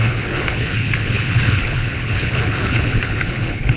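Snowboard sliding over packed snow at speed, with wind on a GoPro's microphone: a steady hiss over a low rumble, with a few small clicks and a sharper knock near the end.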